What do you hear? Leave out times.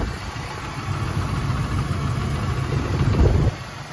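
1984 Jeep Grand Wagoneer's AMC 360 V8 idling steadily, with the tapping noise that the owner is chasing.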